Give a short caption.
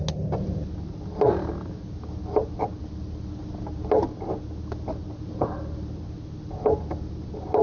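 Kitchen knife knocking on a plastic cutting board as garlic cloves are sliced: scattered single taps.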